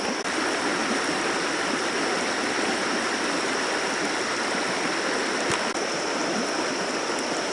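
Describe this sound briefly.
River water rushing steadily over a rocky, shallow bed.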